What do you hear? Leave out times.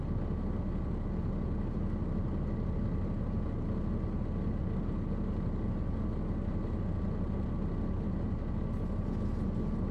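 Cummins C8.3 diesel engine of a 1996 Nova Bus RTS transit bus running steadily, heard from inside the bus.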